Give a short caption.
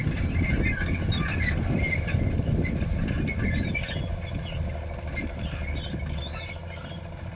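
John Deere 7820 tractor's diesel engine running steadily under load while it pulls a disc harrow through stubble, with the rattle and scrape of the discs working the soil.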